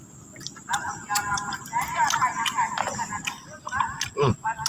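Close-up chewing with many small wet mouth clicks and smacks, and a short hum of the voice about four and a half seconds in. A faint, steady high whine runs underneath.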